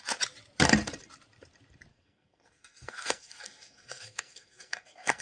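Small cardboard box being slit open at its seal with a small cutter and its flaps and inner card pulled open: a run of short scrapes, crackles and taps, the loudest about half a second in.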